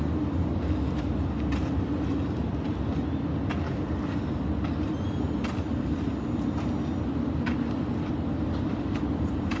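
Steady low outdoor background rumble, with a light tap of a sneaker landing on the gravel about every two seconds as the alternating lunges step back and forth.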